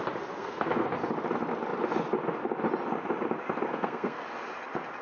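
Aerial fireworks bursting in a rapid barrage of bangs and crackles that thickens about a second in.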